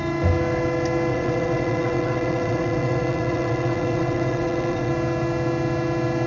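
Hyd-Mech 23A horizontal bandsaw's hydraulic system running with a steady hum. A clunk comes about half a second in, followed by a higher steady whine from the hydraulics as the shuttle vise travels. The whine drops out near the end, and another clunk follows.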